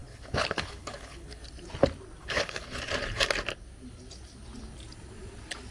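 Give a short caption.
Snail shells being cracked and picked apart by hand over a plastic bowl: scattered crunches and clicks of shell.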